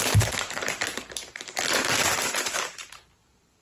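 Clear plastic wrapping around a wax melt loaf crinkling as it is handled and opened, in two stretches of rustling with a dull knock about half a second in. The crinkling stops about three seconds in.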